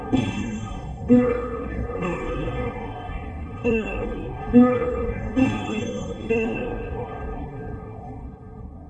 Sound effects > Other mechanisms, engines, machines
A grandfather clock's half hour chime.